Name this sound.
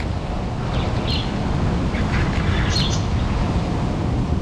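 wind noise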